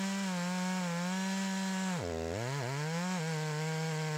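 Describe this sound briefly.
Portable sawmill's small engine running hard as it saws wood, its pitch wavering up and down under the load and dipping sharply a few times.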